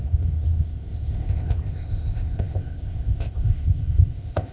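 Wind rumbling on the microphone, with a few faint, sharp clicks a second or more apart as buttons on a Generac Evolution 2.0 generator controller's keypad are pressed.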